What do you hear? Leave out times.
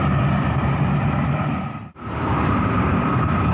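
Road traffic: buses and cars running and driving past.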